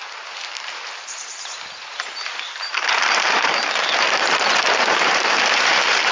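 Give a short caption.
Large black plastic tarp rustling and crackling as it is dragged and flipped over.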